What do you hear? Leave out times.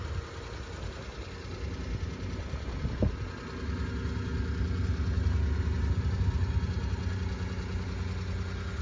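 Suzuki Carry DD51T kei truck's small three-cylinder engine idling steadily, heard from inside the open cab.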